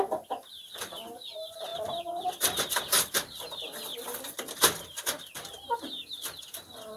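A young ayam ekor lidi hen giving a drawn-out low call twice, with short clucks between, while small birds chirp high and steadily in the background. A few sharp knocks come about two and a half and four and a half seconds in.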